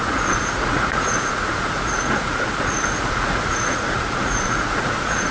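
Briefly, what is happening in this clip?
Muffled riding noise of a bicycle, heard through a waterproof camera case: a steady hiss.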